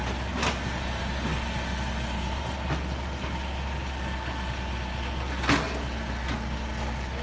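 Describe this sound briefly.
Heavy diesel engine idling steadily, with a few short, sharp knocks scattered through.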